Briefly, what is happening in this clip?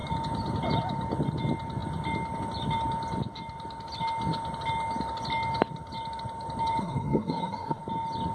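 Diesel locomotive and its train rumbling steadily as they move away along the line, with a steady high-pitched whine over the rumble.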